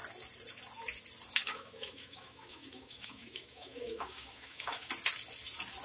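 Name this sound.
frying food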